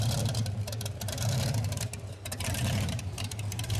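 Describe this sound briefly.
Supercharged 331 cubic-inch Hemi V8 with a Weiand 6-71 blower and dual Holley carburetors running at low speed with a deep rumble.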